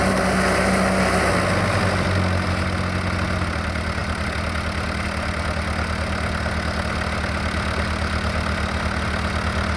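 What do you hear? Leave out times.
Diesel engine running steadily.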